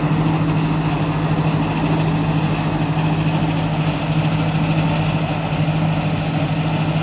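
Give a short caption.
Mobile rotary impact crusher running steadily: a continuous engine drone with a low hum, over the rattle of crushed stone pouring off the discharge conveyor.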